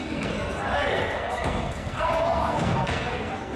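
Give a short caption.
Handball game in a sports hall: the ball bouncing on the court floor among players' shouts and running feet, all echoing in the hall.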